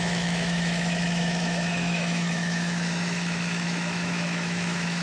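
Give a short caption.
Small DC motor driving the reciprocating needle of a CNC needle cutter as it cuts 3 mm Depron foam, a steady buzzing hum that holds one pitch throughout.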